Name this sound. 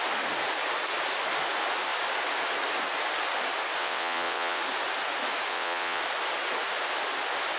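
rain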